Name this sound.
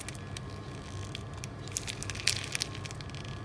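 piping bag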